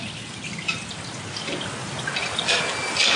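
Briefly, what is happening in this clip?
Water dripping irregularly in an echoing space.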